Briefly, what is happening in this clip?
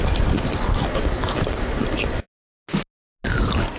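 Close-miked eating sounds: a run of crisp crunchy bites and chewing on crusty bread-like food.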